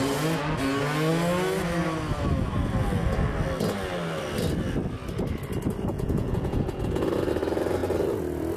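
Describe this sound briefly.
1999 Suzuki RM125 two-stroke dirt bike engine being ridden hard, its pitch climbing again and again as it revs through the gears into the power band.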